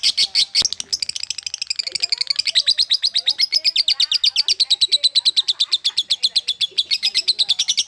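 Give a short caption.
Violet masked lovebird, still an untrained young bird, chattering in the rapid-fire 'konslet' style.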